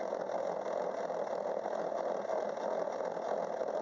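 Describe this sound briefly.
Craftsman 6-inch metal lathe running while a gear cutter takes a pass through a steel gear blank, cutting the space between two teeth. A steady machine whir with cutting noise, unchanged throughout.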